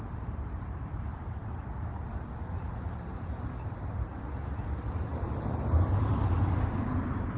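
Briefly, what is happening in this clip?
Road traffic.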